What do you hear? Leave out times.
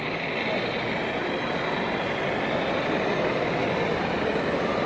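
Model diesel locomotive and ore hopper wagons running past on the layout track, a steady mechanical running sound over the dense murmur of a crowded hall.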